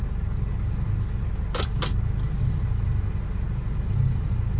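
Vehicle engine idling with a steady low rumble, heard from inside the cab while stopped at a red light. Two sharp clicks come about two seconds in, followed by a short hiss.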